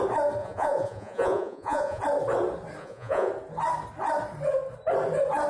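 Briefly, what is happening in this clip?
Kennel dogs barking in rapid, nearly nonstop runs.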